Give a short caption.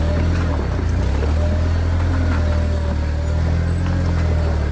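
Jeep engine running steadily at low revs as it crawls over a rocky trail.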